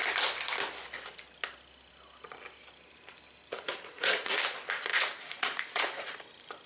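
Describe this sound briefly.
A person chewing a mouthful of crunchy sunflower kernels close to the microphone. The crisp crunching comes in two spells.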